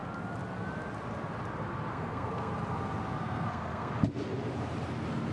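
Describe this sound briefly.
Several emergency-vehicle sirens wailing at once, their pitches rising and falling and crossing one another over a steady rushing noise.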